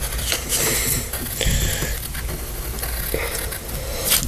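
Pencil scratching on paper in short strokes, with faint rustling of a hand on the sheet and one sharp tap near the end.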